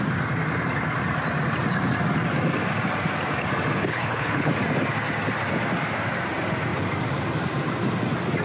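Steady running noise of a motor vehicle: an even rushing hiss over a low rumble, with no distinct engine note and no change in pitch.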